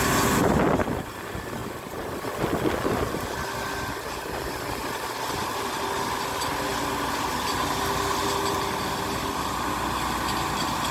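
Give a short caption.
Diesel locomotive engine running with a steady hum over a low rumble as the locomotive rolls slowly past with freight wagons.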